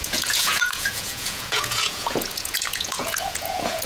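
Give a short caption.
Irregular small clinks, taps and knocks with water dripping, typical of kitchen work.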